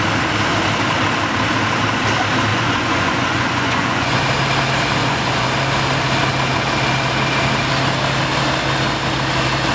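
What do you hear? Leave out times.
Heavy truck's diesel engine idling.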